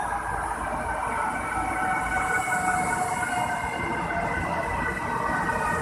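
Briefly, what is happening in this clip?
CKD Tatra light-rail train arriving at a station.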